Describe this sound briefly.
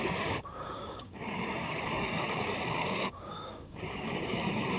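A person blowing onto a smouldering ember in a tinder fungus to build up its glow.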